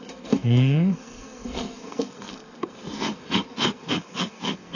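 Africanized honey bees buzzing over an open hive, with a short drawn-out vocal exclamation about half a second in. From about two and a half seconds in, sharp clicks come about three times a second over the buzz.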